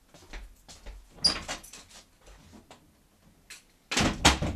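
A door being opened, with clatter and handling noises about one and a half seconds in, then shut with a heavy bang near the end.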